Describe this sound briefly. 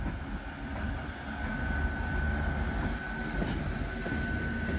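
M62-series diesel locomotive running under power as it approaches and passes close by.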